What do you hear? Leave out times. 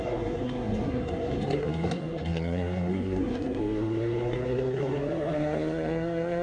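1937 Riley 12/4 Sprite Special's four-cylinder engine at racing speed, heard onboard from the open cockpit.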